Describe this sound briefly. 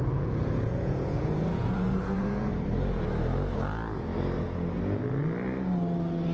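Suzuki GSX-R750 inline-four sport bike engine running at low road speed, its revs repeatedly rising and falling as the throttle opens and closes.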